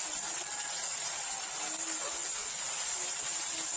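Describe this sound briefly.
Onion and spice masala frying and sizzling in a kadai.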